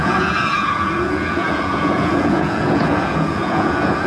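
A car's tires screeching as it spins donuts on asphalt, with its engine running under the squeal.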